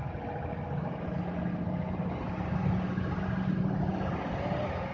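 Diesel engine of a heavy truck running with a steady low drone as it moves slowly around a bend, mixed with motor scooters passing close by.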